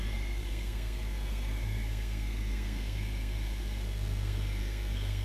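Steady low electrical hum with a faint hiss, the background noise of an open microphone.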